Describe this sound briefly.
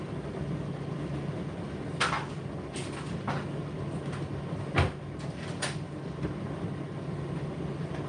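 Indesit IDC8T3 condenser tumble dryer running: a steady low motor and fan hum with the drum turning, broken by irregular clicks and knocks from the load tumbling inside the drum.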